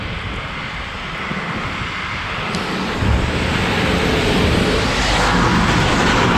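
A city bus overtaking close alongside on a wet road. Its engine drone and tyre hiss come in about three seconds in and grow louder, loudest as it passes near the end, over the steady rush of wind from riding the bicycle.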